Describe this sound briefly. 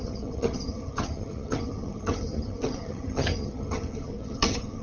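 Small HP DeskJet inkjet printer printing: the print carriage sweeps back and forth under a steady motor hum.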